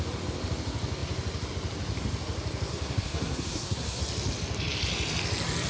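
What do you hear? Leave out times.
Motorcycles and minibuses driving through shallow floodwater: small engines running as tyres swish and splash through the water. Several rushes of spray come and go as vehicles pass.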